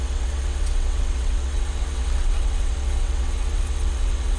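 Steady low electrical mains hum with a faint hiss, with a faint click about a second in.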